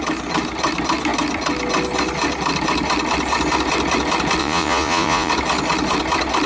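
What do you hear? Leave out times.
1902 Singer 27-4 Sphinx vibrating-shuttle treadle sewing machine stitching through two layers of denim.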